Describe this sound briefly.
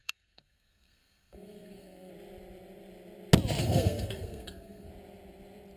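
Claymore mine filled with plastic explosive detonating, heard from two cameras.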